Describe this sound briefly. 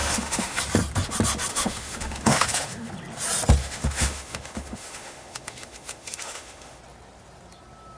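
Hands rubbing and pressing tape onto a foam model airplane wing, with repeated short bursts of tape being pulled and smoothed down, patching the damaged wing.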